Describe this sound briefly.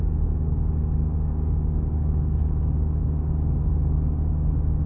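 Car engine and road noise: a steady, unchanging drone with a strong low hum as the car pulls up a long, steep grade under sustained load.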